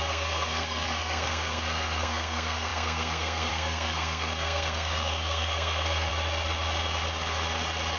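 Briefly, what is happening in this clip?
Handheld power sander with a wet abrasive pad running against a boat's fiberglass gel coat.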